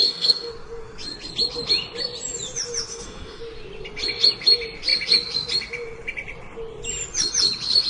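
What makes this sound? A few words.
songbird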